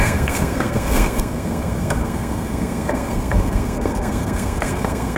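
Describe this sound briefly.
Kitchen utensils lightly clicking and scraping.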